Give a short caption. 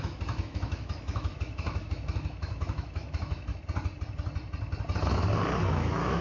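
Motorcycle V-twin engine of a 1991 Harley-Davidson Electra Glide Classic, the 1340 cc Evolution, running at idle.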